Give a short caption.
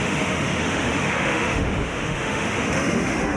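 Hurricane-force wind with wind-driven rain, a steady loud rush with heavy wind noise on the microphone.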